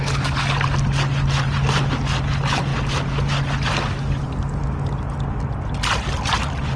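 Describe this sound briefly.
Landing net being swished and dunked in shallow lake water: irregular sloshing and small splashes, over a steady low hum.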